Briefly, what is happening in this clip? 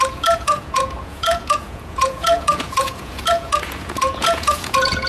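Wind chimes ringing.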